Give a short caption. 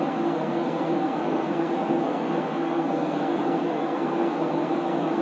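SGI Onyx2 computer's cooling fans running steadily: an even whir with a constant hum of several fixed tones.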